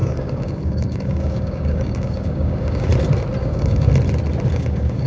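Truck engine running steadily while driving, heard from inside the cab as a low rumble with a faint steady hum above it.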